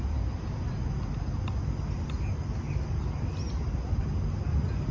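Steady low outdoor rumble of wind and distant city noise, with a few faint high chirps a little after the middle.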